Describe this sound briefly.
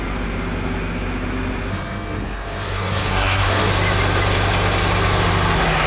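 Komatsu crawler bulldozer's diesel engine running steadily.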